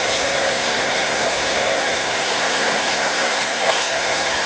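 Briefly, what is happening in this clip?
Kansai industrial multi-needle sewing machine on an EWS 6200 heel tape station running at a steady high speed, stitching heel tape along the fabric.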